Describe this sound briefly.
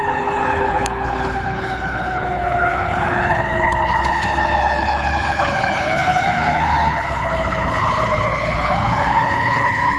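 Fire truck sirens.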